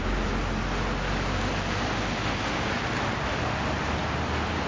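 Traffic on a rain-soaked street: cars passing with their tyres swishing through water on the wet road, a steady rush of noise.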